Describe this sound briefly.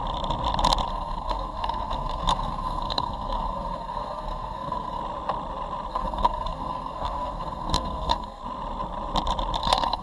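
Wind rushing over the microphone of a camera riding along with a group of road bicycles.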